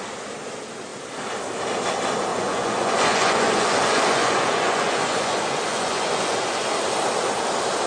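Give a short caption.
Sea waves breaking and washing up a shore.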